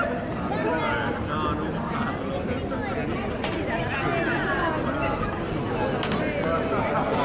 Soundscapes > Urban
Italian Square at Sunday Lunch Time, Piazza del Duomo, Padua, Sunday
This was recorded in Piazza del Duomo in Padova, Italy. This square is enclosed between a church and some houses with porches on the street. It is Sunday after lunch time and people is walking around in the square after eating - chatting and having kids running around. It's a very typical sound for an italian living in Padova, which is a Medival kind of city with many squares :)
cafe, chat, chatter, chatting, field-recording, italian, italy, lunch, padova, padua, people, piazza, restaurant, square, sunday, talking